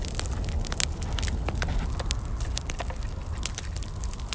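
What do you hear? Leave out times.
Open wood fire of mixed desert scrap wood (palo verde, cholla, pinyon) crackling and popping with many scattered sharp snaps, burning up quickly just after lighting. Low wind rumble on the microphone runs underneath.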